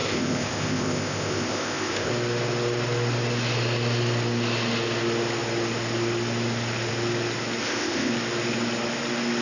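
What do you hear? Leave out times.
Spinning reel being cranked slowly on a lure retrieve, its gears giving a steady low hum with overtones that fades and returns.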